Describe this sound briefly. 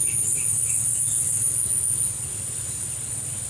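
Insects droning at a steady high pitch in forest undergrowth. The drone grows louder.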